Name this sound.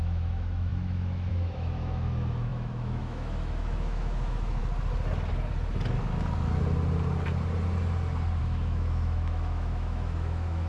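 engine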